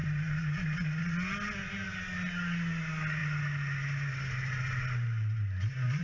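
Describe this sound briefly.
TM KZ10B 125cc two-stroke shifter kart engine at racing speed, heard onboard, its note sweeping up and down through the corners.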